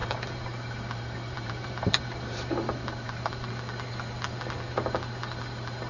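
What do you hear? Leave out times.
Handheld camcorder handling noise: scattered clicks and knocks.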